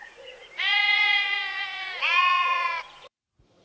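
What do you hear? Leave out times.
Sheep bleating.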